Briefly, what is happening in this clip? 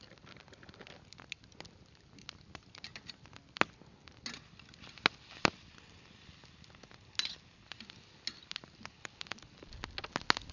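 Chicken drumsticks sizzling on a wire grill rack over a wood campfire, with frequent sharp crackles and pops from the burning wood.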